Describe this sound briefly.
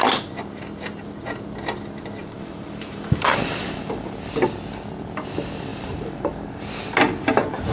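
Irregular metallic clicks and clinks of a wrench on the bolts of a Harley-Davidson Dyna's rear belt guard and of the guard being handled as it is worked loose.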